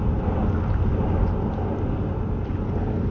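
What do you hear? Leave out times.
Steady low rumble of wind buffeting the microphone in the open air over the sea.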